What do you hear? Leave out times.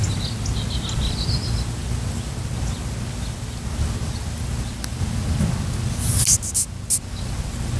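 Small birds chirping in short, scattered calls over a steady low rumble.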